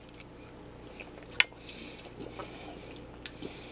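Soft chewing and mouth sounds of someone eating braunschweiger, with a few small clicks and one sharp click about one and a half seconds in, over a faint steady hum.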